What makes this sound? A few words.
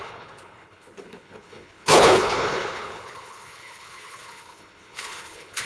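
pistol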